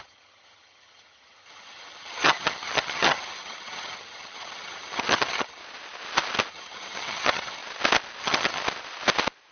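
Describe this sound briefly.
Dry leaf litter and twigs crackling and snapping under a young red deer stag as it steps and noses about on the forest floor.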